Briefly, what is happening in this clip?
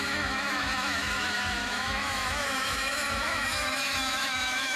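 Several 26 cc two-stroke petrol engines of radio-controlled racing catamaran/tunnel boats running flat out, a high engine whine whose pitch rises and falls as the boats run the course.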